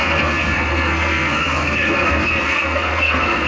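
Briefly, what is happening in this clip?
Off-road race vehicle's engine running under way, heard from inside the open, caged cab: a loud, steady deep drone mixed with broad driving noise.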